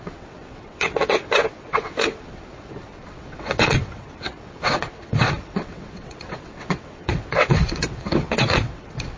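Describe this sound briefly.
Hand tools clinking, scraping and knocking on the metal housing, bolts and guards of a 1958 McCulloch Mac 35A chainsaw as it is unbolted and taken apart. Separate clinks and scrapes come in bursts.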